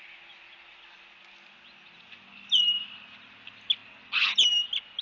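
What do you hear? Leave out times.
Osprey calling.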